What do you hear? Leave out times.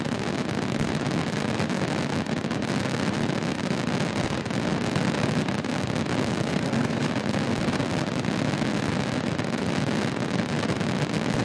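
Fireworks display.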